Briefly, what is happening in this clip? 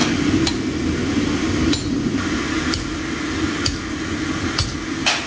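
Hand hammer striking red-hot steel on an anvil, forging the wavy blade of a kris dagger.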